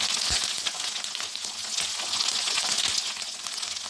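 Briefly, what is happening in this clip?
Chopped shallots and dried red chillies sizzling in hot oil in a kadai, with small clicks and scrapes from a spatula stirring them.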